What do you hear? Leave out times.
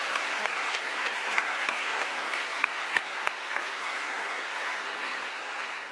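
A large hall audience applauding.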